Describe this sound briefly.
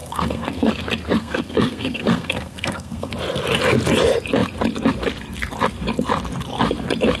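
Close-miked chewing of a mouthful of boiled corn on the cob, with wet lip smacks and mouth noises in a quick, irregular run of short clicks.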